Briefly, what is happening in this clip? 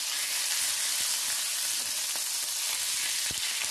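Tilapia frying in shallow hot oil in a pan: a steady sizzle with scattered small crackles and pops.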